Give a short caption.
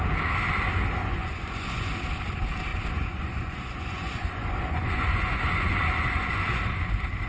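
Airflow buffeting the microphone of a paraglider pilot's onboard camera in flight: a steady low rumble of wind noise.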